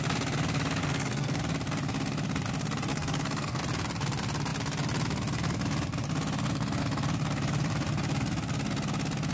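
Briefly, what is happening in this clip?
The two supercharged engines of a twin-engine dragster idling, loud and steady with no revving.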